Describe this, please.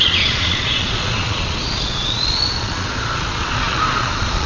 Soundscapes > Nature
AMBForst-Summer early morning woods, birds, crickets, snapping twigs, 630AM QCF Mammoth Cave KY Zoom H2n Surround Binaural Mixdown
Early Summer Morning in woods near cabins at Mammoth Cave National Park. Birds, insects.
morning, crickets, field-recording, woods, birds, summer